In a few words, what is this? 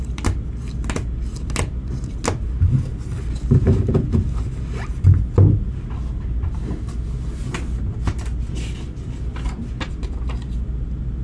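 trading cards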